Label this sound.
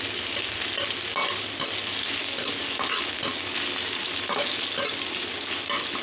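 frying onions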